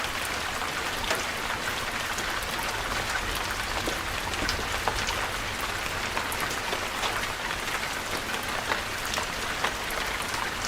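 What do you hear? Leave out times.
Steady rain: a dense, even patter of many small drops that never pauses.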